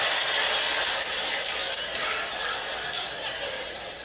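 Live comedy-show audience laughing and applauding, the clapping and laughter dying down gradually over the few seconds.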